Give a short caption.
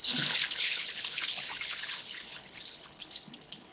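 Tap water running steadily into a sink.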